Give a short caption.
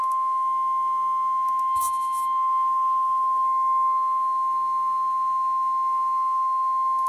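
NOAA Weather Radio's 1050 Hz warning alarm tone.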